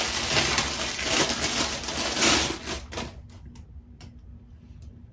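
Packaging wrapper crinkling and rustling as a hard wave brush is worked out of it, stopping about three seconds in, followed by a few light clicks.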